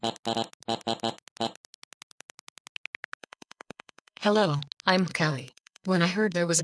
Hong Kong art center, RadioFreeRobots, R.A.M.pkg